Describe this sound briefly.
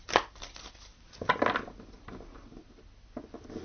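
A deck of oracle cards being shuffled by hand, a rapid run of small card slaps and clicks.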